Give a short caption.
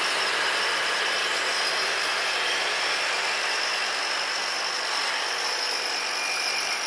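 Farm tractor engines and harvest traffic passing: a tractor hauling a grain trailer runs past and its noise slowly fades.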